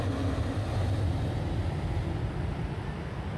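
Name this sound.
ocean waves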